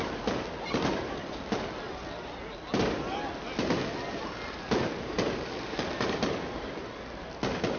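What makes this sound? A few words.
fireworks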